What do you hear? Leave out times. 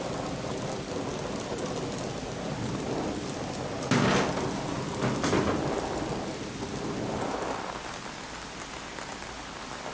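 Gas torch flame burning with a steady hissing rush while it heats a lead-soldered roof seam to melt the lead out.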